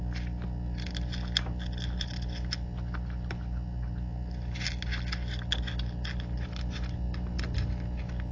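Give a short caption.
A cat crunching dry kibble: irregular sharp crunches, coming in bunches of several bites with short pauses between.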